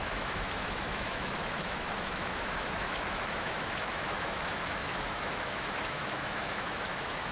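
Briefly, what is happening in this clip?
Steady heavy rain with thunder.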